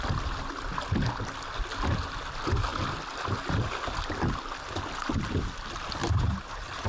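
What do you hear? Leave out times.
Irregular knocks and bumps from handling gear aboard a small fishing boat, over a steady wash of wind and water.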